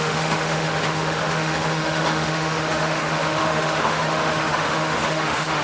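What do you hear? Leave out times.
A heavy machine's engine idling steadily, an even low hum.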